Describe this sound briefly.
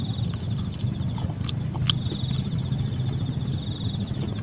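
Insects calling.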